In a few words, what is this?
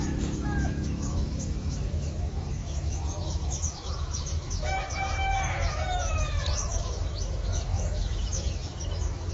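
rooster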